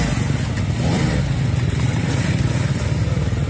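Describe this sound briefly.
Several enduro dirt bike engines running at once and revving hard, pitch rising and falling again and again as the bikes are worked up and over logs in mud.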